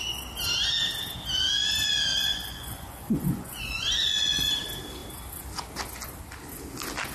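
An unseen animal screeching: four shrill, drawn-out calls, two close together at the start, a longer wavering one after them and a last one about four seconds in. A few faint clicks follow near the end.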